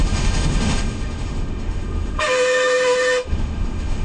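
Steady engine and road rumble of a moving bus heard from inside the cabin, with a single horn blast lasting about a second just past the middle.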